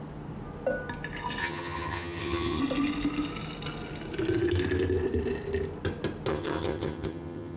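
Green juice poured from a juicer jug into a glass carafe, the pouring tone rising steadily in pitch as the bottle fills. Near the end comes a quick run of sharp clicks as the pour tails off.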